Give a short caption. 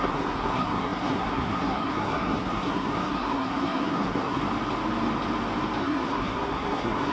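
Metal lathe running steadily during profile turning of a connecting rod: an even machine hum with a higher whine over it, unchanged throughout.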